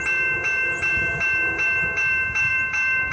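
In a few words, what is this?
train horn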